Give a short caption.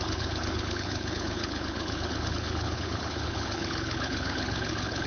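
Diesel tractor engine running steadily with a rapid, even chugging while hauling a trailer loaded with sugarcane.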